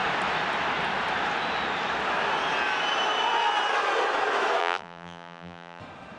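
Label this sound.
crowd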